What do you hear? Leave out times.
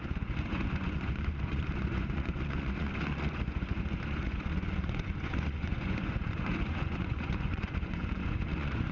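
Racing go-kart engine running hard, heard close up from the kart itself.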